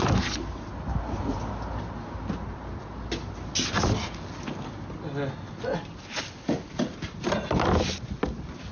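Knocks and clatter of a Metabo angle grinder being handled in and lifted out of its plastic carry case: a sharp knock at the start, then others about three and a half and about seven and a half seconds in. The grinder is not running.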